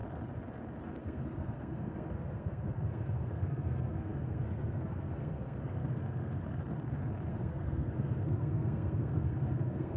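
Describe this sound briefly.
Diesel locomotives of an approaching freight train, a Union Pacific AC44CWCTE leading an SD70M, heard as a steady low engine rumble that grows louder as the train draws nearer.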